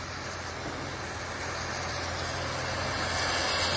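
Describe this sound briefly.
Heavy diesel engines of a super dump truck and a Komatsu 300LC excavator running on a work site: a steady low drone with a broad noisy wash that grows gradually louder, as the excavator raises its boom to load the truck.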